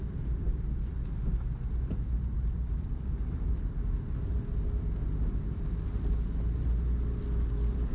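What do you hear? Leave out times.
A car driving on wet city streets: a steady low road rumble of tyres and engine.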